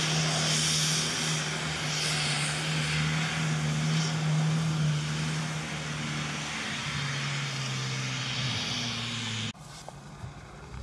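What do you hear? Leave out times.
Off-road 4x4 engine held at high revs while its wheels spin in mud.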